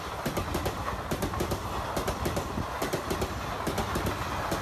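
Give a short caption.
WAP-7 electric locomotive passing at speed and sounding its horn.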